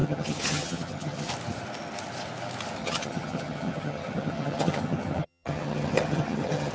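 Outdoor background hiss with a faint steady hum, over light rustling and small knocks of herbs, limes and chilies being handled. The sound cuts out for a moment about five seconds in.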